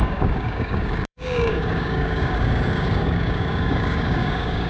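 Outboard motor of a small dinghy running steadily while the boat trolls a fishing lure. The sound drops out for a moment just over a second in.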